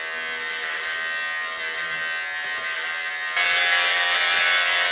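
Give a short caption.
Corded electric hair clippers buzzing steadily while shaving hair close to the scalp.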